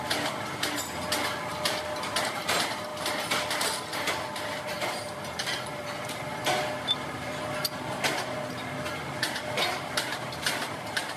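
Steel blade blanks cut from leaf spring clinking and knocking against each other as they are sorted and stacked by hand, over a steady hum of workshop machinery.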